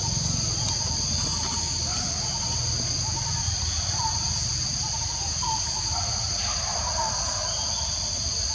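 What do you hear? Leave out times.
Steady outdoor insect chorus, a constant high-pitched drone, with faint short chirping calls scattered through it and a low rumble underneath.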